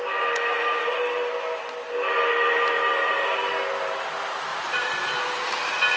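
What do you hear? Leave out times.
Lionel Rio Grande model steam locomotive's sound system blowing its steam whistle, a chord of several tones, in long blasts with short breaks between them.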